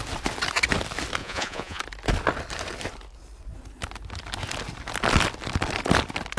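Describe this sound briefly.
Plastic air-pillow packing and a cardboard box crinkling and rustling in irregular crackles as a hand rummages through a parcel.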